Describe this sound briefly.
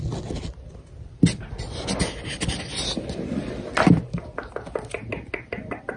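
A marker pen tapped and rubbed right against the recording phone.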